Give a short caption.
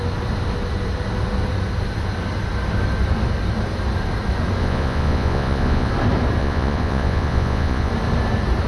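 An NS SGM Sprinter electric multiple unit accelerating, heard from its cab. The electric traction whine climbs steadily in pitch while the rumble of the wheels on the rails grows louder.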